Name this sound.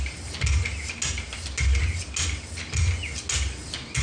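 knife sharpener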